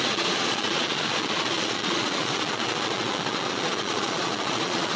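Boeing 737 jet engines running steadily on the ground, a constant rushing hiss with no change in pitch or level.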